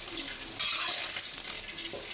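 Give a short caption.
Stir-frying in a wok: a spatula scrapes and clicks against the pan over a light sizzle of eggs in oil.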